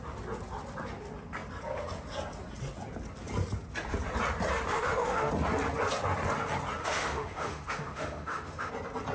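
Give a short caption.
Yellow Labrador Retrievers panting hard and fast, swelling in two long spells.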